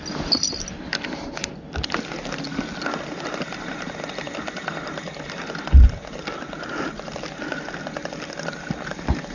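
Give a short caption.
Spinning fishing reel being wound in after a bite, a faint steady whir with a slight regular pulse from the turning handle.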